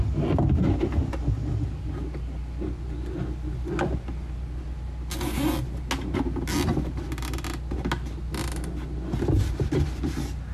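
Hands handling a plastic laundry jug with wooden stir sticks: scattered knocks and plastic rubbing, then a zip tie drawn through its hole and ratcheted tight in a short run of fine clicks about seven seconds in.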